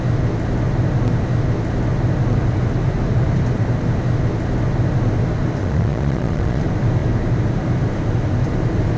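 Steady flight-deck noise of a Boeing 787-9 on short final approach: an even rush of airflow and engine sound with a low drone underneath, unchanging throughout.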